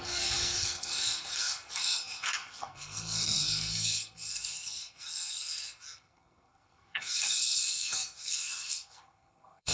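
Metal brake pad clips scraping and clicking against a caliper bracket as they are pressed into place by hand, in uneven scratchy bursts with a few sharp clicks and short pauses.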